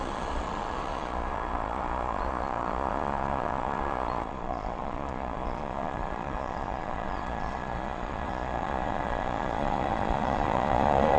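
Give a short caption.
Diesel locomotive hauling a charter train of passenger coaches through a station.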